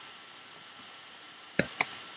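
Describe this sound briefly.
Typing on a computer keyboard: scattered, irregular keystrokes in small clusters.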